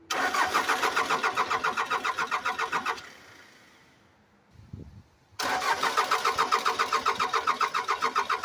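Starter cranking the Case 580C backhoe's 207D four-cylinder diesel in two bursts of about three seconds each, with a fast, even pulse of the compression strokes. The engine does not catch: the injector lines are cracked open to bleed air from the fuel system.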